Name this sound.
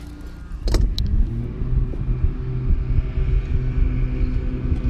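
engine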